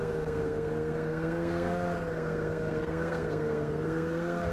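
2000 Ski-Doo MXZ 700 snowmobile's two-stroke twin engine running under way, holding a steady pitch that rises and dips slightly.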